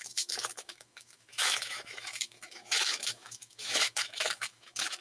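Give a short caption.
Foil trading-card pack being torn open and its wrapper crinkled by hand, in a series of short crackling bursts.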